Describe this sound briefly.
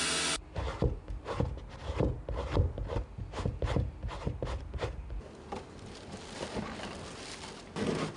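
A spinning grinding wheel rasps steadily against a climbing shoe's rubber as the shoe is pressed to it.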